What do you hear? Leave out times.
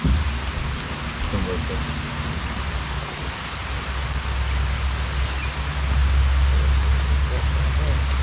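Steady rain falling on the lake surface and the boat.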